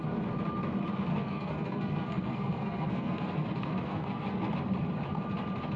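A steady low mechanical drone, like a running motor, with a faint steady whine above it.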